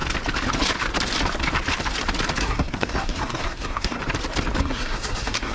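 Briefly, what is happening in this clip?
Electric mountain bike descending a loose rocky trail: tyres crunching and clattering over stones with a dense, continuous rattle of knocks from the bike, and wind rumbling on the microphone.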